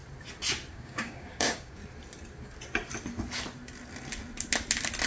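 Scattered light clicks and knocks of metal tire irons and rim protectors against a dirt bike wheel rim as the tire bead is levered off, the taps coming closer together near the end.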